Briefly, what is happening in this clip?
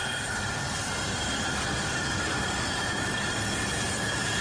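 Narrow-gauge steam locomotive rolling slowly over curved track, its wheel flanges giving a steady high-pitched squeal over a low running rumble.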